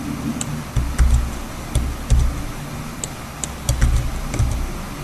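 Computer keyboard typing: irregular single keystrokes, some with a dull low thump, while an equation is entered.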